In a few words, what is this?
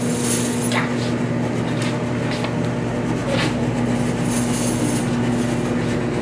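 hum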